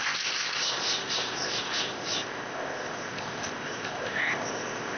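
A sharp metal clank, then a metal spatula scraping and clinking against a metal pan as thick curry of taro root and potato is tipped out into a steel bowl. The scraping dies away after about two and a half seconds, and one more sharp click follows a second later.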